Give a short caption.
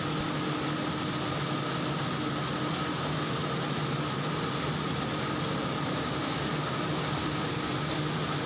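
Mustard oil plant machinery running steadily: a continuous loud mechanical din with a steady low hum that keeps on without a break.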